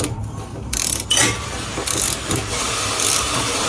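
Wrench ratcheting on oil pan bolts, a few sharp clicks with the loudest about one and a half seconds in, followed by a fainter steady hiss.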